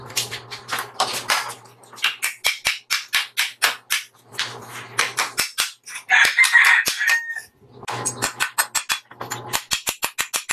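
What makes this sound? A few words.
arc welding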